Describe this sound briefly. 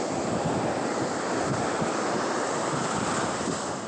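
Ocean surf breaking and washing up a sandy shore, with wind buffeting the microphone.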